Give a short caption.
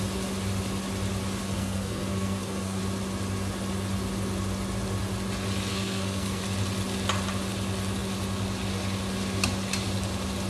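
Food frying in a pan, sizzling steadily, with a few light knocks of a utensil against the pan.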